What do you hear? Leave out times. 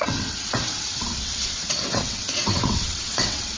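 Sliced breadfruit with shallots and green chillies being stirred in hot oil in a cheenachatti (wok-style pan), the spoon scraping and knocking against the pan many times.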